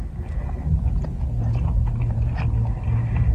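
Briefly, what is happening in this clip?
A person chewing a forkful of a rice and chicken bowl close to the microphone, with irregular small wet mouth clicks and smacks, over a low steady rumble.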